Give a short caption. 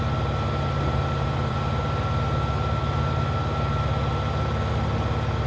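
Bucket truck's engine idling steadily under a faint, thin, steady whine.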